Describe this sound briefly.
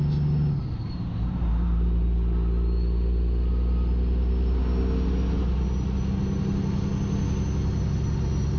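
Cummins ISX inline-six diesel of a Kenworth W900L truck running steadily on the highway, heard from the cab.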